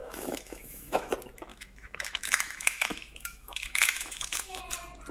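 Eggshell cracking and crackling as it is peeled off an egg by hand, with close-up mouth sounds of biting and chewing: a busy run of small crackles and clicks.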